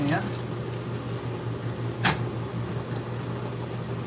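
A utensil knocks once, sharply, against a saucepan about two seconds in, over a steady low hum. A brief vocal sound comes just after the start.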